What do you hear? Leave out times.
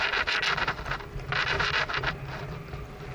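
Kayak paddle strokes.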